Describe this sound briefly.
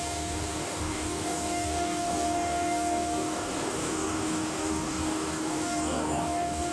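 Heavy earthmoving machinery running on a construction site: steady diesel engine noise with a whine that fades in and out, changing abruptly a few times.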